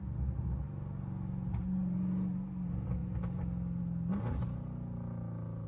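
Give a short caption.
Dodge Charger Scat Pack's 392 HEMI V8 with catless mid-pipes, droning through its loud exhaust while cruising, heard from inside the cabin.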